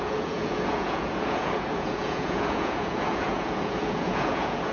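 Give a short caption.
Soviet-built Ema-502 metro train accelerating out of a station.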